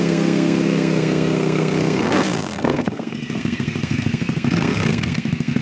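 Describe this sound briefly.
2007 KTM Superduke 990's V-twin engine running through Fuel stainless oval mini end cans with baffles in and a de-cat Y-piece.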